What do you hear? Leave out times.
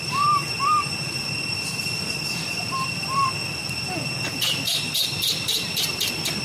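Insects drone steadily in high, even tones.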